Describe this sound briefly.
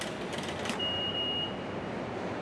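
Steady rushing noise of a subway station with rail traffic, with a few faint clicks.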